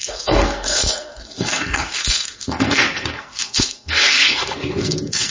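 Loose coins clinking as they are picked up off a wooden desk and gathered in the hand, a string of irregular sharp chinks with a brief sliding rustle near the end.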